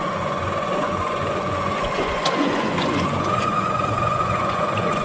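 Electric deep-drop fishing reel's motor whining steadily as it winds against a fish, its pitch rising a little about two-thirds of the way through. A few light clicks near the middle.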